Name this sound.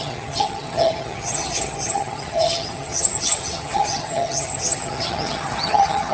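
cuckoo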